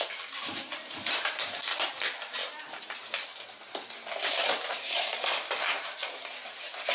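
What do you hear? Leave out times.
A mail package being opened.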